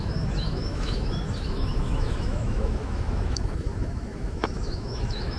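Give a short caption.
Outdoor ambience with a steady low rumble and a small songbird chirping.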